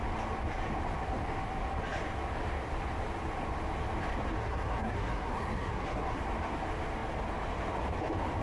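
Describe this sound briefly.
Class 313 electric multiple unit heard from inside its driving motor car while running along the line: a steady rumble of wheels on rails with a faint steady whine and a few scattered clicks of the wheels over rail joints.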